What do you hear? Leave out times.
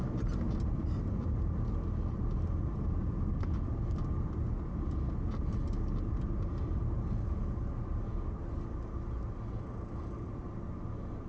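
Car driving on city streets: a steady low rumble of engine and road noise, broken by scattered sharp knocks and rattles from bumps.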